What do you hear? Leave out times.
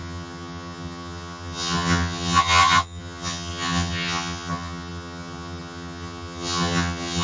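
Strip tube filling and sealing machine running its cycle.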